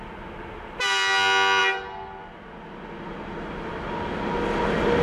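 2M62UM diesel freight locomotive sounding its horn in one blast about a second long, followed by the noise of the approaching train growing steadily louder.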